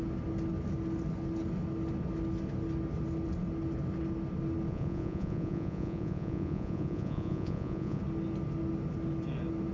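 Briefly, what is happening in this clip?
Airbus A320 cabin noise while taxiing with the engines at idle.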